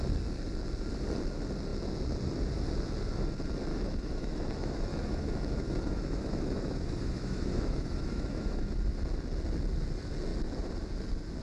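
Ultralight trike's pusher engine running steadily in flight, with wind rushing over the onboard microphone.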